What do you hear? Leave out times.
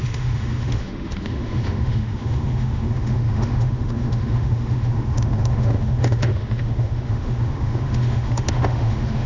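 Continuous loud low rumble with scattered short clicks and knocks.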